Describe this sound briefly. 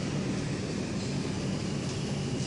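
An R142 subway car running on the track, heard from inside the car: a steady rumble and rattle with a low hum underneath.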